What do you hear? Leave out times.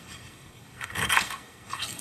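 Plastic-and-metal rubbing and scraping as a diagnostic cartridge is pushed into a Commodore 64's cartridge port.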